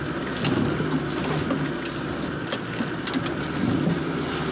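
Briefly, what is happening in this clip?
Land Rover Defender's engine running at low revs, heard from inside the cab, its pitch rising and falling with the throttle. Scattered knocks and rattles come from the body and suspension as it crawls over a rutted mud track.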